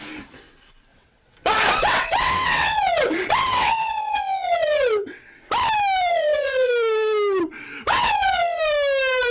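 A man yelling, then after a short lull four long, very loud screams of excitement over a big slot win, each sliding down in pitch.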